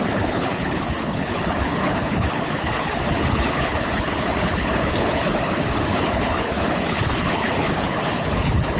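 Steady wash of choppy sea surf against rocks, with wind buffeting the microphone.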